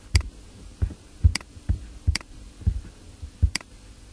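Computer mouse clicking and scrolling: about a dozen irregular clicks, a few sharp ones among duller low knocks, over a faint steady hum.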